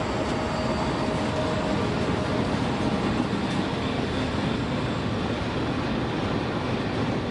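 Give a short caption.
Train of covered hopper cars rolling steadily past on a curve, wheels clicking and squealing on the rails.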